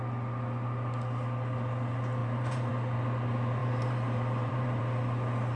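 Steady low hum with thin whining tones, like a kitchen appliance or fan motor, growing slightly louder, with a few faint clicks.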